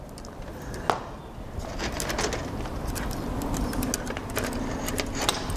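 Light metallic clicks and taps of small stainless steel wire balustrade fittings handled by hand: the pin of a fork bottle screw and a wire thimble being fitted together. One sharper click comes about a second in, then a run of quick clicks from about two seconds on.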